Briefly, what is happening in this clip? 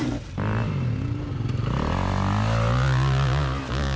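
Enduro dirt bike engines revving hard under load on a steep dirt climb, the pitch rising and falling over and over as the riders work the throttle.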